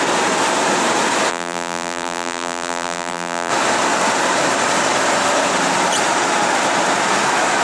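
Steady road noise of a car driving in traffic: an even hiss of tyres and rushing air, with no marked changes.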